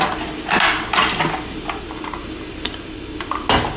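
Hard plastic clicks and a short scrape as an M18 5.0 battery is unlatched and slid off a Milwaukee M18 RADIUS site light, the sharpest click just under a second in. Near the end come two knocks as the light is set down on a glass-topped scale.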